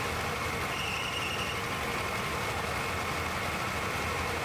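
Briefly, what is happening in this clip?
Engine-powered rice threshing machine running steadily, a continuous loud mechanical drone of engine and drum.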